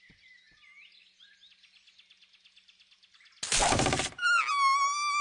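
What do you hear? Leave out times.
Soft forest ambience with faint bird-like chirps and a light, fairly regular ticking.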